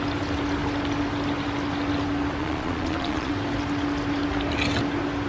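Coconut milk pouring in a steady stream from a plastic jug into a wok of chicken broth. Near the end comes a brief scrape of a metal spatula against the wok.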